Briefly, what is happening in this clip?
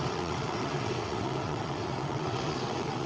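Jet airliner engines running steadily: a constant low hum under a wide, even hiss that does not change.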